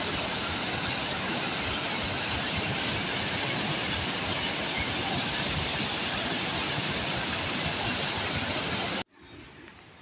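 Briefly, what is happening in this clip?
Small mountain waterfall cascading over rocks.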